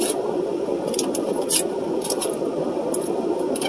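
Steady fan noise of a car's air conditioner running, with scattered light clicks and scrapes as hands pick at takeout food with a plastic fork.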